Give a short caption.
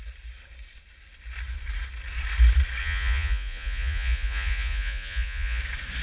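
Wind buffeting an action camera's microphone while skiing downhill, with the edges scraping over packed snow. It starts quietly with a few sharp clicks.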